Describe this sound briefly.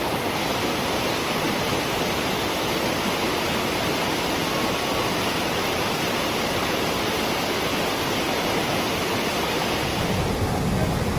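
A waterfall in monsoon flood, with heavy muddy water pouring over rocks in a steady roar.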